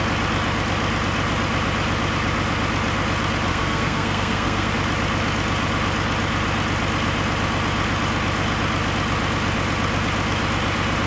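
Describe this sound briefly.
2013 Paccar MX13 12.9-litre inline-six diesel engine idling steadily on an engine run stand.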